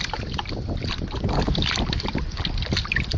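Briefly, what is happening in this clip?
Wind buffeting the microphone in a steady low rumble, with irregular small slaps and ticks of choppy shallow water lapping against a kayak hull.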